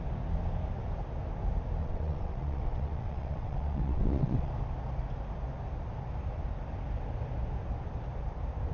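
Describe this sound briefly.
Steady low rumble of highway traffic on a nearby bridge, mixed with wind buffeting the microphone, swelling now and then.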